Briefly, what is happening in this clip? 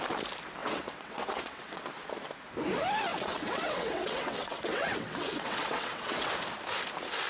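Tent door zippers being run open in a series of short pulls with brief pauses between them, mixed with the rustle of nylon tent fabric as the door and mesh panels are handled.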